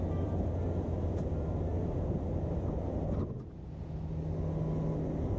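Wind rumbling on an open-air camera microphone, with a steady low hum underneath. It drops away briefly about halfway through.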